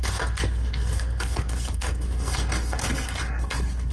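A deck of tarot cards shuffled by hand: a quick, irregular run of soft card-edge clicks and riffles over a steady low hum.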